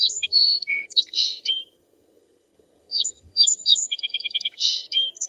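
A songbird singing two phrases of quick, varied high chirps and whistles about a second apart, the second phrase with a fast trill of repeated notes.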